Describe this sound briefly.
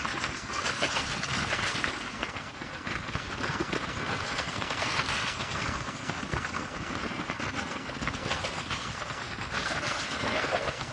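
Express train carriage running at speed, heard from an open door: a steady rumble and clatter of wheels on the rails with wind rushing past.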